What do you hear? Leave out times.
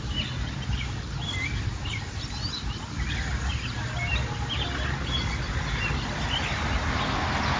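Birds chirping repeatedly over a steady low rumble.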